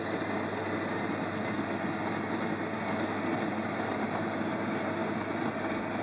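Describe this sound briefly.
Jura bean-to-cup coffee machine making a cup.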